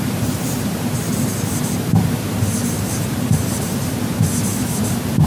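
Marker pen writing on a whiteboard: faint scratchy strokes in short runs, with a few soft taps of the pen against the board.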